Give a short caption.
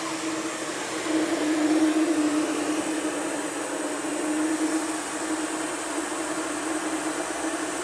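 SEBO Dart commercial upright vacuum cleaner running steadily on a hard floor, a constant motor hum under the rush of suction, growing louder in a few swells.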